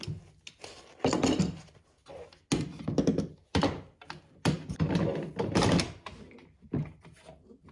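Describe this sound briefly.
An irregular series of sharp knocks and clattering thunks as quick-release bar clamps are handled and tightened against a padauk wood glue-up on a workbench.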